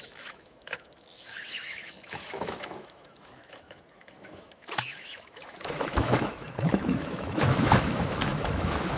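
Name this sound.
water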